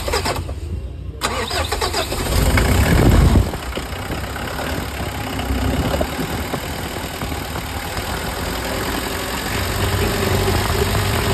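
Mitsubishi 4D56 four-cylinder diesel, with a newly fitted camshaft, being cranked and starting. It catches about one and a half seconds in, runs up loudest a second or two later, then settles to a steady idle.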